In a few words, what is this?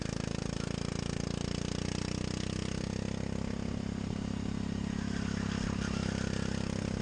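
go-kart engine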